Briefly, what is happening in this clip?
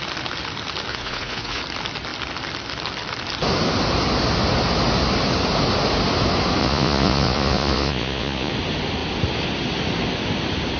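Swollen, fast-flowing floodwater of the Kuma River rushing past, mixed with wind on the microphone: a steady noise that jumps abruptly in loudness and tone several times.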